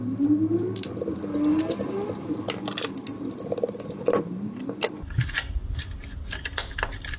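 Micro screwdriver undoing the small Phillips screws in the plastic shell of a Microsoft Wireless Mobile Mouse 3500: light clicks, taps and scrapes of the driver and the plastic being handled, with one sharper click about halfway.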